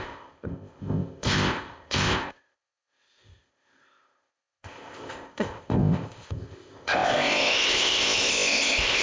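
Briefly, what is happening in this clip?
Pneumatic framing nailer driving nails into wall-framing lumber.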